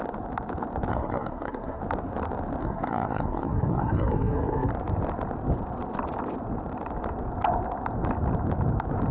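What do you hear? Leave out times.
Ride noise from a bicycle rolling on asphalt: wind on the microphone and tyre rumble, with frequent small rattles and clicks from bumps in the road. Three sharper knocks stand out.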